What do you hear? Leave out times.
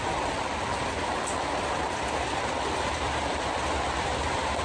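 Steady road noise of a car driving on a wet road in the rain, heard from inside the cabin: an even hiss of tyres on wet pavement and rain, over a low steady hum, with a few faint ticks.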